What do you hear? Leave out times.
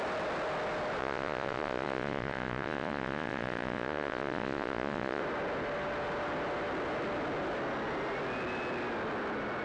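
Onboard microphone on a Bixler RC foam plane in low flight: loud rushing wind with the whine of its electric motor, the pitch shifting now and then.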